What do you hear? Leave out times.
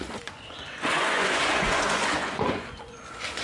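Brown paper packing crinkling and rustling as it is pulled out of a cardboard shipping box, in two stretches.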